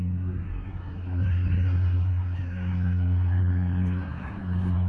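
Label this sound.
mechanical hum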